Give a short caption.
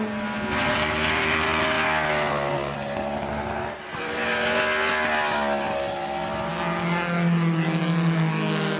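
BRM V16 racing car's supercharged 1.5-litre V16 running at high revs on track, ear-splitting, its many-toned pitch climbing and dropping again several times through gear changes as it passes.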